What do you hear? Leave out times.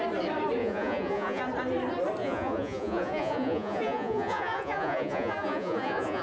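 Crowd chatter in a large hall: many people talking at once in a steady, unbroken murmur of overlapping voices.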